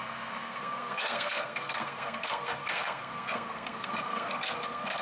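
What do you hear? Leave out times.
Hitachi hydraulic excavator working: its diesel engine runs steadily under a wavering hydraulic whine. Bursts of clunks and clatter come repeatedly as the steel bucket digs into and dumps loose soil and clods.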